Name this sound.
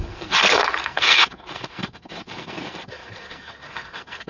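shovel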